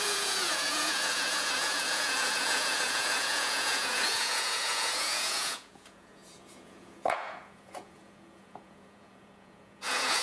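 Craftsman power drill boring a hole through a wooden 2x4, its motor running steadily with a whine for about six seconds. It stops, there is a single sharp knock, then the drill runs again for the last two and a half seconds.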